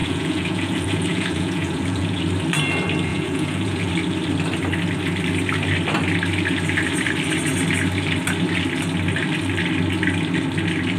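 Coated chicken pieces deep-frying in hot oil in a steel wok: a steady sizzle with fine crackling, the pieces fried through and being turned for lifting out. A few sharp metal clicks of the slotted spoon against the wok.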